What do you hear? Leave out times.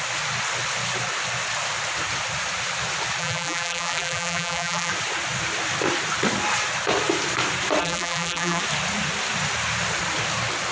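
Steady outdoor background hiss with no clear source of its own.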